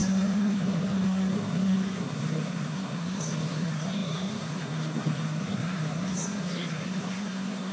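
A steady low drone, loudest in the first couple of seconds, with a few short high bird chirps and quick falling whistles over it.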